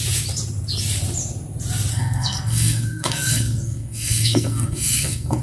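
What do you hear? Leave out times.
Screwdriver working the screws out of a Honda Spacy scooter's speedometer housing.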